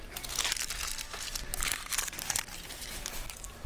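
Loud, irregular rustling and crinkling close to the microphone, with faint voices behind it.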